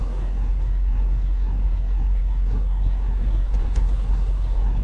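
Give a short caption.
Freightliner Cascadia semi-truck's diesel engine and road noise heard from inside the cab: a steady low rumble.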